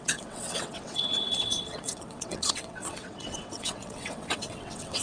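Close-up eating sounds of a meal of rice and chicken curry eaten by hand: fingers mixing rice on the plate, tearing chicken and chewing, heard as a string of short sharp clicks and smacks.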